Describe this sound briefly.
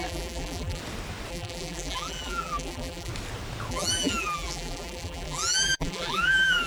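Newborn kittens mewing while being stroked.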